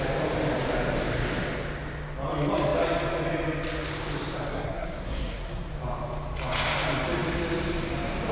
Fongshan, Kaohsiung - Da Dong Art Center
高雄市 (Kaohsiung City), 中華民國